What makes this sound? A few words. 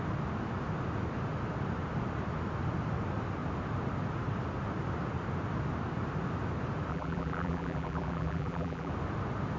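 notification chime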